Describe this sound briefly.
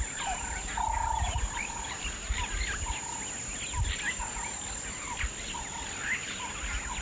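Bush ambience: a steady high-pitched insect drone.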